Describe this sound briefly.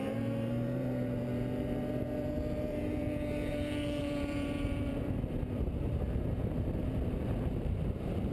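Arctic Cat snowmobile engine running while riding, its note wavering.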